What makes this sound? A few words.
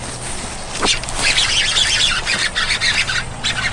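fish splashing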